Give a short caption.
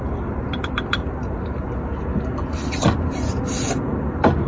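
A toothbrush scrubbing teeth with a gritty tooth powder, with scattered sharp clicks and knocks.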